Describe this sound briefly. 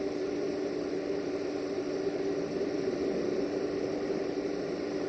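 Electric locomotive running with a steady hum at a station.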